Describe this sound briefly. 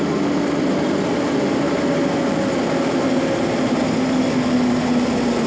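Shacman X3000 truck's diesel engine running as the truck creeps forward.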